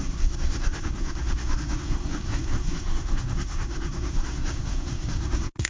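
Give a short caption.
Close-miked eating sounds: crunchy food being bitten and chewed. A long dense run of crunching early on gives way, after a cut, to quieter chewing and a few clusters of loud crisp bites.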